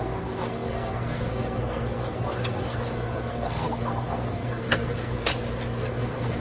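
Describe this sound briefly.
Steady low hum of running kitchen equipment.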